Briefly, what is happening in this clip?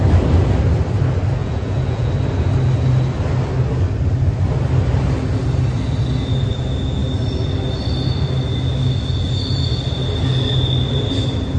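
Autorack freight cars rolling past, a steady low rumble of steel wheels on rail.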